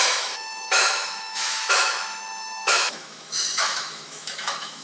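Hammer blows on metal, four loud strikes about a second apart with the metal ringing between them, then a few lighter knocks.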